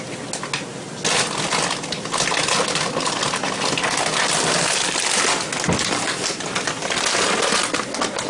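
A cat rummaging, first in a kitchen cabinet and then at a crinkly plastic snack bag: continuous crackling and rustling with many small clicks, and a sharp knock about five and a half seconds in.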